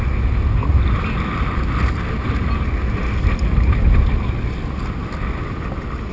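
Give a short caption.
River water rushing and splashing around a whitewater kayak on a swollen river, with paddle strokes and wind buffeting the microphone.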